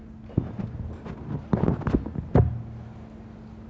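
Handling noise of a clip-on microphone being fitted to a shirt: a string of knocks, bumps and cloth rubs in the first half or so, the loudest knock a little past halfway, over a faint steady electrical hum.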